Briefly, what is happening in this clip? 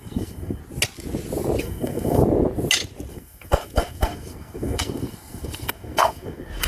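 A metal digging tool working soil and stones.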